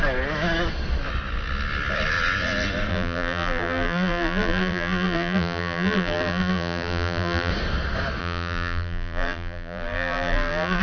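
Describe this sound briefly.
Motocross bike engine ridden hard round a dirt track, revving up and easing off again and again, its pitch sweeping up with each burst of throttle and dropping back between them.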